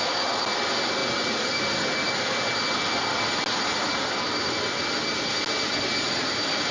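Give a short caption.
Jet aircraft engines running steadily: an even rushing noise with a thin, steady high whine on top.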